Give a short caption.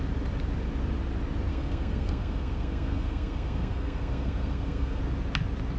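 Steady low machine drone with a constant hum, from machinery running in a mobile grooming van.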